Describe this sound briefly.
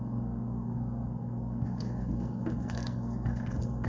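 Hand mixing flour and water into a sticky dough in a plastic bowl: soft squishes and scattered light taps over a steady low hum.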